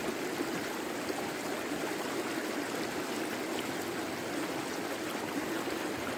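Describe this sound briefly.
River rapids rushing steadily over and between boulders, a continuous even roar of fast water.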